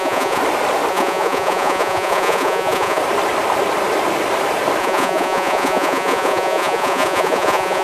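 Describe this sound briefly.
Shallow river running over stones and gravel riffles: a steady babble of flowing water with no change in level.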